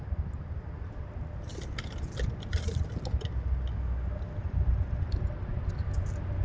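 Squirrels scratching and rustling through dry seed hulls close to the microphone, a cluster of sharp crackling rustles about one and a half to three seconds in and a few single clicks later, over a steady low rumble.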